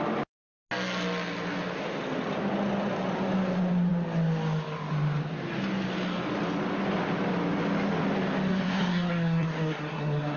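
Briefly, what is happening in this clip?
Sports-prototype and GT race cars passing at speed one after another, engines at high revs, each note dropping in pitch as the car goes by and others climbing through upshifts.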